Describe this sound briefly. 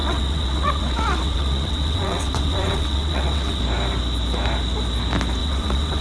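Very young American Bully puppies giving faint, short high squeaks and whimpers, over a steady high-pitched whine and a low hum.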